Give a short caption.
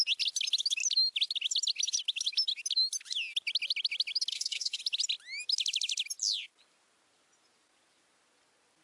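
European goldfinch singing: two long bouts of fast, high twittering and trills.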